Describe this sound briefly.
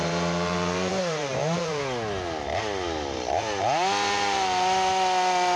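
Two-stroke gas chainsaw cutting into a log to shape a carved chain link, its engine revving up and down as the throttle is worked.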